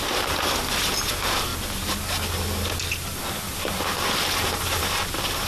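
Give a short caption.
M7 cloth bandolier being packed by hand.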